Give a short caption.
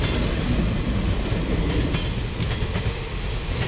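Freight train cars, flatcars and a caboose, rolling past. Their steel wheels keep up a steady rumble on the rails, with scattered sharp clicks over the rail joints.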